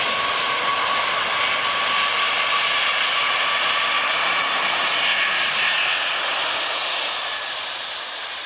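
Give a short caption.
Airbus A380's four jet engines at takeoff power during the takeoff roll: a steady jet roar with a thin whine that edges slightly up in pitch. It grows hissier as the airliner passes.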